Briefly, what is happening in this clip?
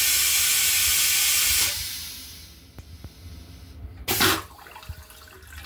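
An M7 railcar toilet flushing.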